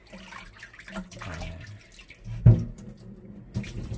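Water sloshing and dripping as sliced beef is rinsed in a wire mesh strainer dipped in a steel bowl of cold water, with one loud knock about two-thirds through.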